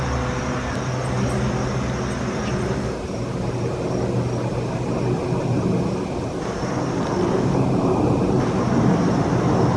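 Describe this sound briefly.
Jet engine rumble of a four-engine Boeing 747 airliner passing overhead in flight.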